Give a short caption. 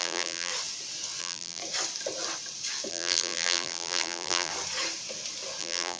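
Chopped garlic sizzling in hot olive oil while a wooden spatula stirs it. The spatula scrapes and clicks against the pan over a steady hiss.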